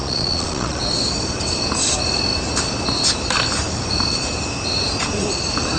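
Crickets chirping in a steady, regular high pulse, with a thin continuous insect trill underneath. A few sharp knocks from tennis ball strikes come in the middle, the loudest a little past halfway.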